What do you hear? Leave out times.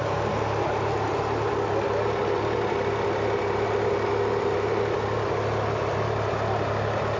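Turbocharged VR6 engine of a VW Golf idling steadily with the bonnet open.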